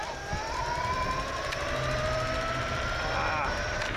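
Dualtron Storm electric scooter's dual hub motors whining under hard acceleration, the pitch rising steadily as speed climbs, over wind and road rumble.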